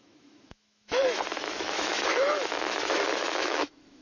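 Police two-way radio transmission: a click, then about a second in a loud burst of hissing static with a faint, garbled voice in it, cutting off sharply near the end.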